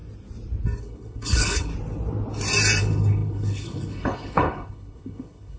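Three short, rasping scrapes of a paintbrush and ceramic ware being handled on a wooden table, then a single sharper knock about four and a half seconds in.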